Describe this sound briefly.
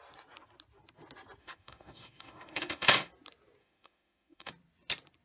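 Hands picking at and peeling orange packing tape off a laser printer's plastic casing: scattered fingernail scratches, clicks and short tape rasps.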